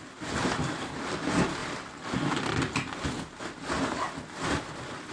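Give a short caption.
Foil balloon crinkling and rustling as a Jack Russell terrier tussles with it.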